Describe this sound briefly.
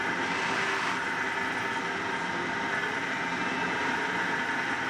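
Polishing machine's motor running steadily with a steady whine as its buffing wheel spins, while a folding-knife blade is held against the wheel; a hiss rises and falls several times as the blade is worked over the wheel.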